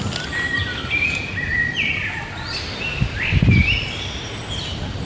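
Folding shovel digging into loose soil, with dull thuds and scrapes, the loudest thud about three seconds in. Birds chirp and whistle steadily throughout.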